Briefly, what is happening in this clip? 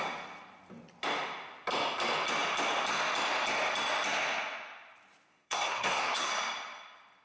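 Hammer blows on steel, each ringing briefly: a hammer driving a rust-seized U-joint bearing cup out of a driveshaft yoke by catching the cup's edge. A few single blows.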